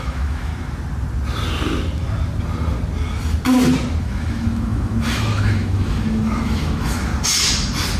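A man breathing hard after heavy barbell work: sharp, rushing exhales and gasps about every two seconds, the loudest about three and a half seconds in with a short voiced catch.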